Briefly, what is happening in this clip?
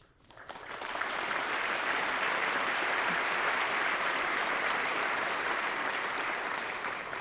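Theatre audience applauding.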